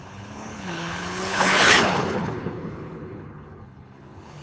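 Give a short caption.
BMW G87 M2's twin-turbo inline-six, fitted with open front-mount intakes, accelerating through the gears, heard from inside the cabin, its pitch climbing and dropping at each shift.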